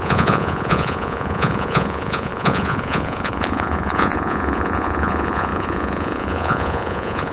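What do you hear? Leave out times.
Pickup truck engine idling steadily, with a few sharp clicks and knocks from the rigging.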